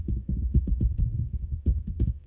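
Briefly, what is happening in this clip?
Computer keyboard being typed on: a quick run of keystrokes entering an SSH login password.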